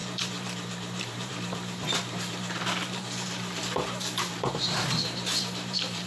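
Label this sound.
cutlery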